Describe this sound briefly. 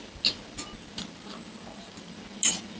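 Eating by hand, close to the mic.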